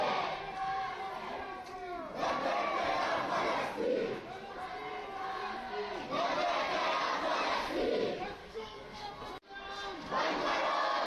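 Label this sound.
crowd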